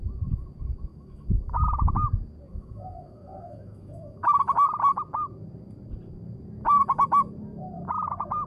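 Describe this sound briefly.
Zebra dove (perkutut) singing.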